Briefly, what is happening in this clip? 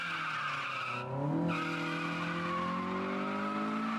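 Honda Civic wagon's four-cylinder engine revved hard in a stationary burnout, its front tyres spinning and squealing on the pavement.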